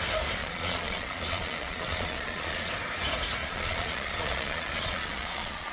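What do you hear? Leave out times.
A long freight train of tank wagons rolling past close by, its wheels clattering over the rail joints in quick clicks over a heavy rumble.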